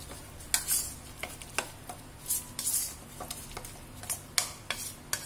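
A steel spoon stirring thick Oreo cream filling in a bowl: irregular clinks of the spoon against the bowl, with short scraping swishes between them, over a steady low hum.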